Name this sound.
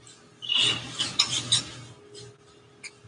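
paintbrush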